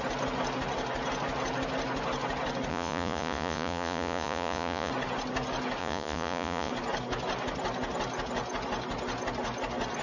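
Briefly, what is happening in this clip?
The two-cylinder kerosene engine of a 1922 International 10-20 Titan tractor running steadily under load as the tractor works across a hill, with a fast, even mechanical clatter.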